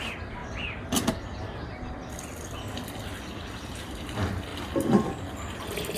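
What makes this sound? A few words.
water pouring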